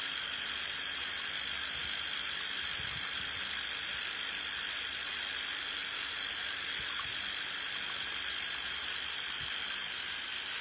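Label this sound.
electric stirrer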